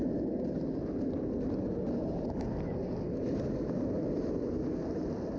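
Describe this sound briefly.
Roaring wind on the microphone mixed with the rumble of a Bolliger & Mabillard steel roller coaster train running at speed along its track, heard from the front row.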